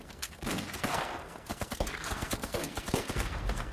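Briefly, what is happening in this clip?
Dense battle gunfire: rapid rifle shots overlapping with machine-gun fire.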